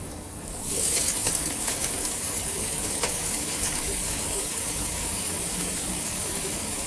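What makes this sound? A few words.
frying food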